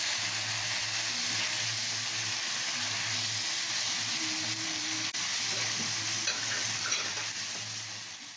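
Beef karahi frying and sizzling in oil in a non-stick pan while being stirred with a spatula. The sizzle is steady, then fades out near the end.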